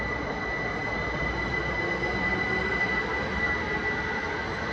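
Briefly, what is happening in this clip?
A GWR passenger train running along the track and moving away, with a steady rumble and a high, steady whine over it.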